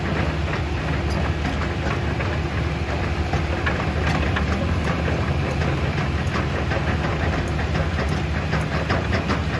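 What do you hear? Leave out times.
Hitachi crawler excavator's diesel engine running steadily as the machine travels on its steel tracks.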